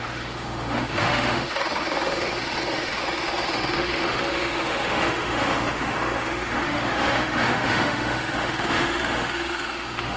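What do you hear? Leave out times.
Pegas 21-inch scroll saw running steadily, its blade cutting through a 3/4-inch wooden board.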